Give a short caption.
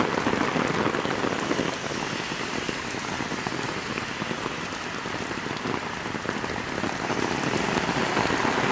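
Heavy rain pouring steadily onto pavement and a waterlogged street.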